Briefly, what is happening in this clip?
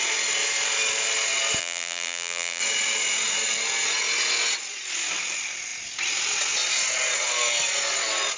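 Handheld angle grinder with a cutting disc cutting through a floor tile: a loud, steady high-pitched whine.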